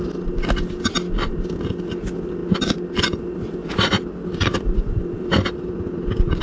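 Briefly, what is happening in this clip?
A serrated knife cuts the crusts off slices of soft white bread on a plate.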